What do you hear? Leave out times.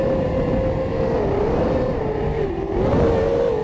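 FPV racing quadcopter's brushless motors and propellers whining, heard from its onboard camera.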